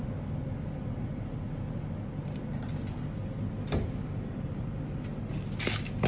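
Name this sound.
counter clatter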